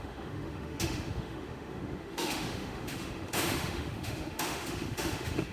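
Building-site noise: a steady low rumble with a string of short hissing whooshes, about six, each under a second long.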